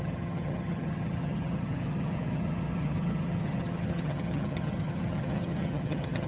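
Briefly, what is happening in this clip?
A golf cart driving along a paved lane: its motor gives a steady low drone, with road and wind noise and light rattles over it.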